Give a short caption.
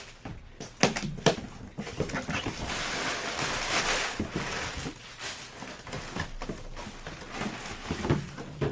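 Cardboard box being opened and handled: scraping and rustling of cardboard and packing material with scattered knocks.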